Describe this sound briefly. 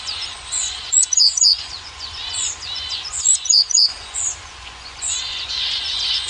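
Small songbirds calling at a winter feeder.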